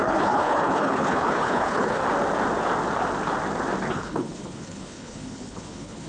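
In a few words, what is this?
applause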